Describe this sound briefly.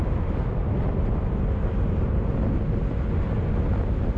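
Yamaha XMAX maxi-scooter's single-cylinder engine running at steady road speed, its note drifting gently up and down, under heavy wind noise on the microphone.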